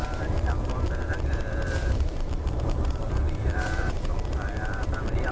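Steady low rumble of a car's engine and tyres heard inside the moving car's cabin, under a man talking.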